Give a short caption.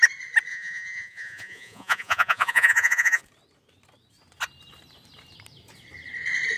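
White-crested laughingthrush calling.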